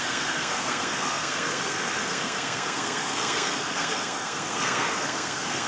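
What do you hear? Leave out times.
Engine lathe boring a large steel workpiece: a steady machining noise with a faint hum and a few faint clicks as the boring bar cuts and peels off a long chip.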